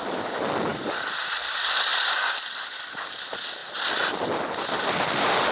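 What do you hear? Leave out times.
Loud rushing wind over a moving skier's camera microphone, mixed with the hiss and scrape of skis on hard-packed snow.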